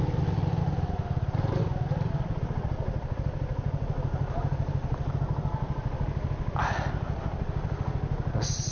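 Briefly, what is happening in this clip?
Motorcycle engine on an open, unmuffled exhaust pipe running at low speed, a loud steady low rumble.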